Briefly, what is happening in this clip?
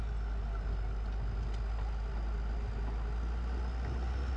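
Heavy diesel earthmoving machinery running hard, its engine note shifting several times.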